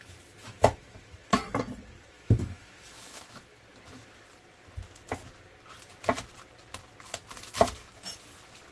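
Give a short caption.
Chef's knife cutting young onions and their green tops on an end-grain wooden cutting board: a dozen or more sharp knocks of the blade on the wood, irregularly spaced, with quieter handling of the onions between.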